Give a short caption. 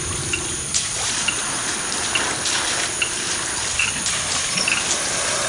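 Forest elephants drinking and sloshing in a shallow mineral pool: water trickling and splashing with scattered clicks. Behind it runs a steady high insect drone.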